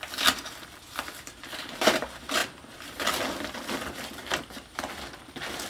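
Stiff kraft-paper mailer envelope rustling and crinkling in the hands as it is handled and reached into, with irregular crackles.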